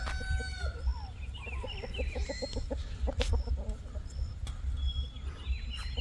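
Chickens clucking faintly, with a few drawn-out calls near the start and a run of quick clucks about one and a half to two and a half seconds in. Short high chirps recur throughout.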